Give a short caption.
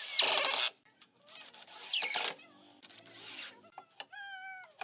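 Cordless drill driving screws into a pine frame in short bursts.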